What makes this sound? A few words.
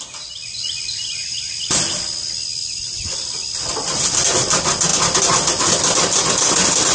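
hammer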